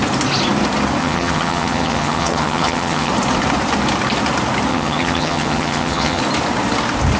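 Steady patter of light rain, with many small drops ticking on surfaces. There is one dull low thump near the end.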